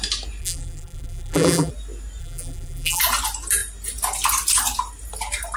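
Coconut milk splashing and dripping into a bowl as blended coconut is squeezed by hand through a strainer, in short irregular bursts, with one louder thud about one and a half seconds in.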